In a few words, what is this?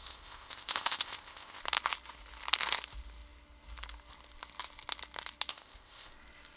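plastic packaging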